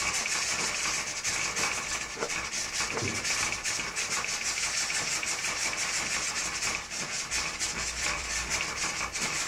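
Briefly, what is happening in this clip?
Knife chopping fresh coriander on a plastic cutting board: many quick, repeated strokes of the blade through the stems onto the board, with a steady hiss behind.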